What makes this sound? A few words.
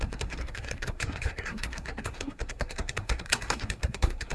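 clicking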